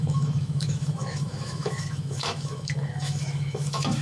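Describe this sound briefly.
Eating with the hands from steel plates: fingers squishing and mixing rice and egg curry, with scattered wet clicks and ticks.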